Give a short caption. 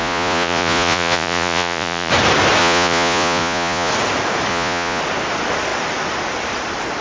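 Sea surf.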